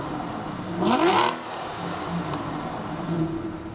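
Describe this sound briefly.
Aston Martin Virage's 5.9-litre V12 idling and blipped several times, each rev rising sharply and falling back to idle.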